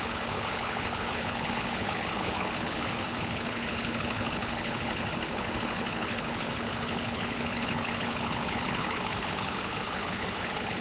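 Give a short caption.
Scania R truck's diesel engine idling steadily.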